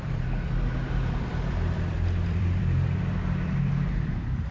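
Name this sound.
engine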